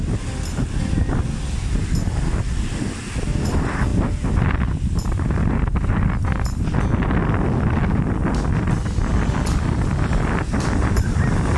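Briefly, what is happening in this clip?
Strong wind buffeting the microphone, a loud steady low rumble, over surf washing onto the beach.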